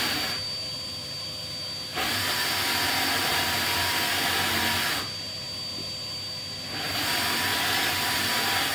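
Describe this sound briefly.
DeWalt cordless drill running steadily as it bores holes into a kitchen door panel, with a steady motor whine.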